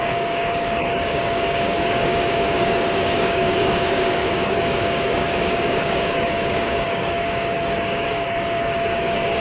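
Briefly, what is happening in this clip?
Electric ducted fan of a small RC jet running with a steady, loud whine, heard from a camera mounted on the airframe in flight, with air rushing over the microphone and swelling and fading several times.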